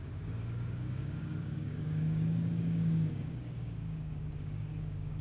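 Off-road vehicle's engine running, swelling louder from about one and a half seconds in and dropping back suddenly a little past halfway.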